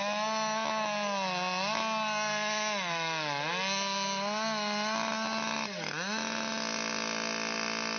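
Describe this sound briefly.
Two-stroke chainsaw running at high revs, its engine pitch dipping and recovering again and again as the chain is loaded in the wood.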